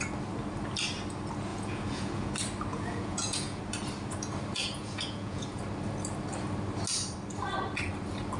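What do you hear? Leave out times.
Spoon and chopsticks clinking against ceramic bowls and plates while eating, in scattered sharp clinks.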